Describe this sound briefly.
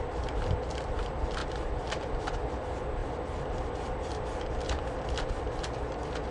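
A hand rubbing and working colour into a paper journal page, making irregular scratchy clicks and swishes, over a steady background hum.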